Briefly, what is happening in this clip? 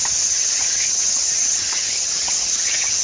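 A steady, quite loud, high-pitched chorus of insects in the trees, with a few faint, short bird chirps scattered through it.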